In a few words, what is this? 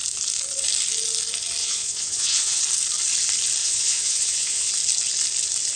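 griddle sizzle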